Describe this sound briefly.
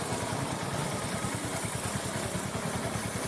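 Royal Enfield Hunter 350's single-cylinder engine running steadily in first gear with the rear wheel spinning free, its exhaust beating in an even, rapid pulse. A hiss of aerosol chain cleaner sprayed onto the moving chain sits over it.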